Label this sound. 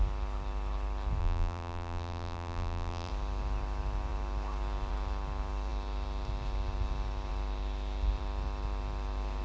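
electrical hum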